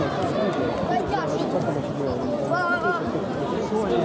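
Many overlapping voices of spectators and coaches talking and calling out in a sports hall. One high voice shouts out briefly about three seconds in.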